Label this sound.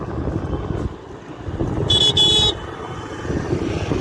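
scooter horn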